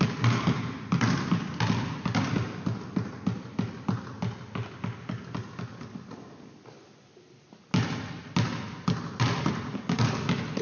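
Basketball dribbled on a gym's hardwood floor, about two bounces a second, each ringing in the gym's echo. The bounces grow fainter and stop for a second or so past the middle, then start again with a sudden louder bounce.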